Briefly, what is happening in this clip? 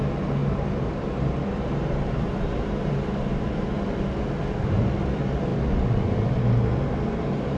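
Mondial A-08 electric fan heater running, its fan blowing a steady rush of air with a low hum underneath.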